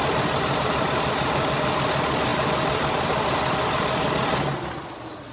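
Ford 3.0 Duratec V6 idling steadily, running rough on a misfire: one cylinder gets no spark because of a bad coil pack. It is switched off a little under four and a half seconds in, and the sound dies away with a falling tone as the engine spins down.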